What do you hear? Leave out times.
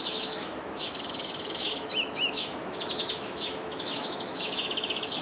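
European greenfinch singing: a near-continuous run of twittering trills and buzzy notes.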